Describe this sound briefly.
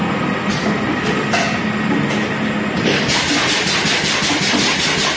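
Automatic piston filling and screw capping line for liquid detergent running, a steady mechanical noise with a few sharp clicks.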